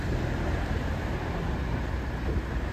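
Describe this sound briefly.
Road traffic at an intersection: buses and cars passing and waiting.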